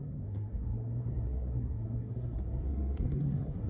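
Low, steady rumble of a car heard from inside its cabin as it pulls slowly forward from a stop to squeeze past parked vehicles.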